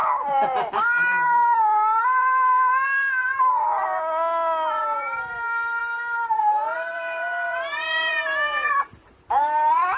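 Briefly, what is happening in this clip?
Recorded cat yowls and meows played through a phone's speaker: long, drawn-out caterwauling calls that bend up and down in pitch, almost without pause.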